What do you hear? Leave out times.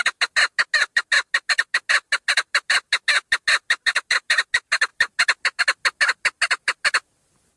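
Female chukar partridge calling.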